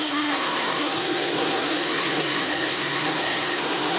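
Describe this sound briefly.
Stihl MS260 two-stroke chainsaw running at full throttle while cutting through a log. Its engine note dips briefly and recovers several times as the chain works in the cut.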